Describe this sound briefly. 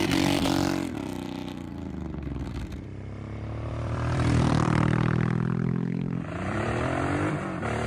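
Honda VTX 1800's 1.8-litre V-twin engine being revved again and again, its pitch rising and falling with each blip of the throttle, in several short takes.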